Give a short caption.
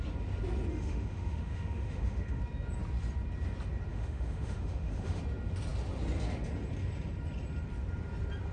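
Covered hopper cars of a Union Pacific manifest freight train rolling past close by: a steady rumble of steel wheels on the rails, with a couple of knocks and faint thin wheel squeals.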